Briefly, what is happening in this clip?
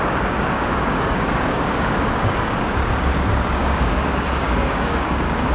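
Road traffic: cars driving past on a multi-lane street, a steady wash of tyre and engine noise with a low rumble.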